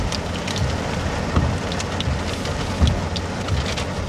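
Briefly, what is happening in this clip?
Heavy rain on a car's windshield and roof, heard from inside the car.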